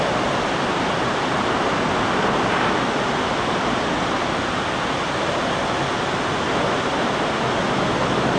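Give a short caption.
Steady rushing of water spilling over a low weir and across the rocks below it.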